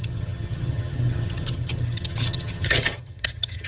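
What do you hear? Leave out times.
Small plastic toy figures clicking and tapping against each other and the fingers as they are handled, over a steady low hum.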